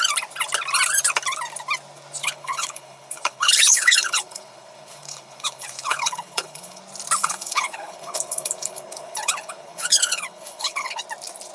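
High-pitched, squeaky chattering voices in short snatches, too high and garbled for words to be made out, over a steady low hum.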